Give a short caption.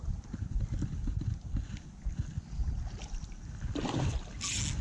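Wind buffeting the microphone with a low rumble, over light rustling and handling of a fishing rod and gloves.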